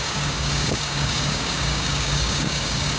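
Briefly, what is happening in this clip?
Mobile crane's diesel engine running steadily with a low hum, with a few short knocks scattered through it.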